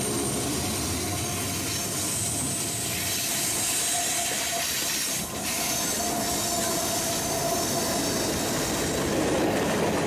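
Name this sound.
freight train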